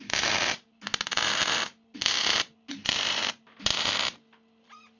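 MIG welder laying short tack welds to fix steel mounting tabs lightly in place: five brief bursts of arc, each under a second, with short gaps between, stopping about four seconds in.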